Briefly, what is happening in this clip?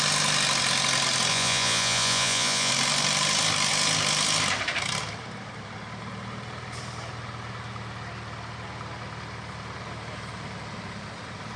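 Farmall tractor engine pulling hard at full throttle, its pitch sagging as it loads down under the sled.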